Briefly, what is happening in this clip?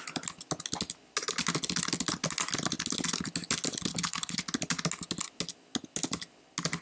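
Typing on a computer keyboard: scattered keystrokes.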